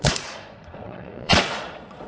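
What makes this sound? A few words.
shotgun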